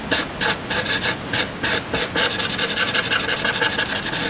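Paper blending stump rubbing soft pastel into rough-textured paper in short back-and-forth strokes, about four a second: a faint, dry scratching.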